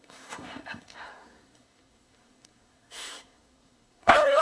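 Miniature schnauzer, worked up after a bath, making a few short breathy huffs, then one loud, drawn-out bark with a wavering pitch near the end.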